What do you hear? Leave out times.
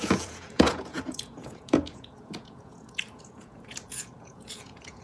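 Close-up eating sounds: chewing and crunching of salad.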